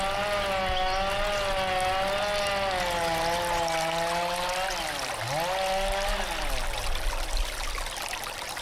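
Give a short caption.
Stream water trickling and pouring over stones.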